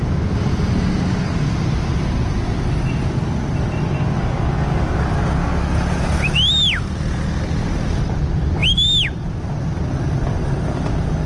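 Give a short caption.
Steady wind and road rumble on the microphone of a moving rider.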